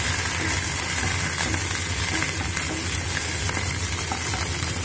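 Sliced onions sizzling steadily in hot oil in a nonstick frying pan as they are sautéed, stirred with a wooden spatula that taps and scrapes lightly against the pan.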